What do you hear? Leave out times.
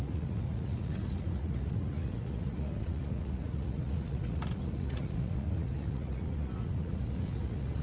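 Steady low cabin rumble of an Airbus A350 in flight on its descent to land: engine and airflow noise heard inside the passenger cabin.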